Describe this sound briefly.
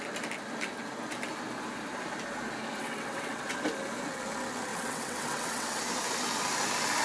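Tri-ang or Lima model trains running on the layout's track.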